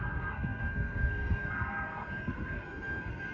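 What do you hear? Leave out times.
Metro light rail train at a station platform, with a steady low motor hum under its running noise. After a cut, a railroad crossing bell rings in short repeated strokes as another light rail train approaches.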